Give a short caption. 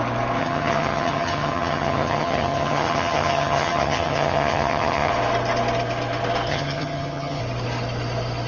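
Millrite drill/mill switched on and running with a steady motor hum while the bit is fed into steel box tubing by the quill lever.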